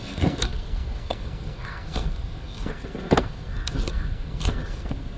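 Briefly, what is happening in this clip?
Kitchen knife scoring pieces of raw fish on a stainless steel plate: irregular sharp clicks and taps as the blade cuts through the skin and knocks against the steel.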